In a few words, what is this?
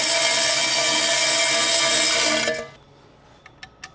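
electric ratchet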